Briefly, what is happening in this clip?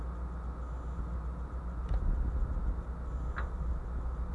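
Steady low hum of a ship's onboard machinery running.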